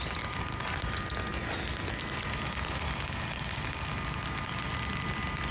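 Steady rain falling, an even hiss with scattered small drop ticks and one sharper tick about half a second in. A faint steady tone runs underneath.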